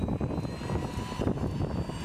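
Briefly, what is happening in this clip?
Eurocopter EC120 Colibri's Turbomeca Arrius 2F turboshaft starting up: a turbine whine that rises steadily in pitch as the engine spools up, over the rumble of the main rotor gathering speed.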